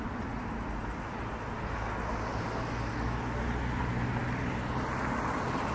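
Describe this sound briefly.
City street traffic.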